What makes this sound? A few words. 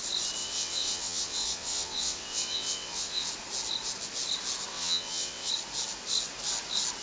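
insect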